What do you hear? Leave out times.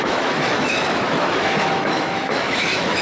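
Container freight train passing at close range: the steady rumble and rattle of loaded flat wagons, with frequent clacks of wheels over the rail joints.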